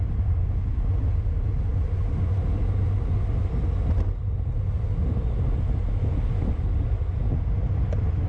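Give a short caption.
Steady rumble of wind buffeting a camera microphone carried at racing speed on a bicycle, with road and tyre noise beneath it.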